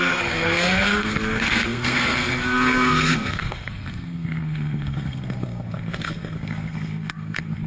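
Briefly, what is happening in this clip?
Arctic Cat Turbo snowmobile engine revving up and down over and over as the throttle is worked through powder, its pitch rising and falling with each surge.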